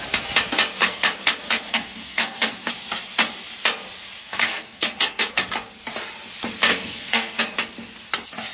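Metal griddle spatulas chopping shaved beef on the hot steel plate of a Camp Chef flat top griddle: rapid, irregular clacks of blade on steel, a few a second, over the sizzle of the meat frying in its juice.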